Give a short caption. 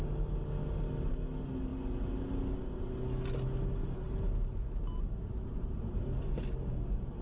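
BMW 120d's four-cylinder turbodiesel under hard track driving, heard from inside the cabin: the engine note climbs under acceleration and drops away several times as the car slows for corners, over a constant low road and tyre rumble.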